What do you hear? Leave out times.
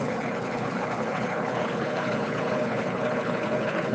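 Metal lathe running steadily in back gear, its motor and gear train giving an even hum with a steady tone, during single-point thread-cutting passes.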